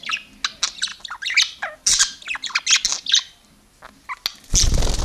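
Young budgerigar chattering: a quick run of short chirps and squeaks over the first three seconds or so. A loud rustling burst comes near the end.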